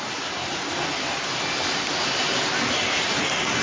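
Steady rush of pool water churned by underwater bubbling jets, with water pouring from clay-jar spouts into the pool.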